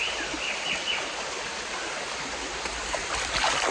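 Birds calling over the steady rush of a rainforest stream, with a few short falling chirps in the first second or so. Near the end come splashes and knocks as someone starts moving through the water and foliage.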